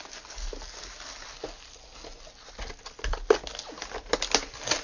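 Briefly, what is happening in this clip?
Plastic shrink-wrap being torn and peeled off cardboard trading-card hobby boxes by hand, with irregular crinkling and crackling and frequent sharp snaps.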